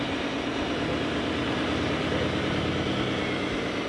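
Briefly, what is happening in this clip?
Radio-controlled model wheel loader working, its drive and hydraulic motors humming steadily.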